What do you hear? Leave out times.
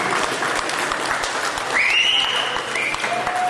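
Audience applauding, with several long, high cheers rising over the clapping.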